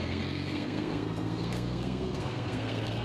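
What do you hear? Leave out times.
Road traffic passing: motorcycles and vehicles going by.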